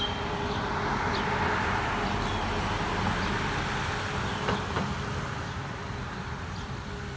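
Road traffic: a passing vehicle swells and fades over a steady background rumble.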